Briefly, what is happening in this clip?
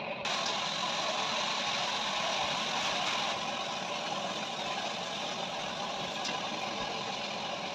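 Gas torch flame burning steadily into an iron pan, a continuous rushing noise.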